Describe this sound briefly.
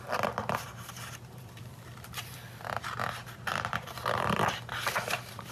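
Pages of a picture book being turned and handled: several brief papery rustles and scrapes.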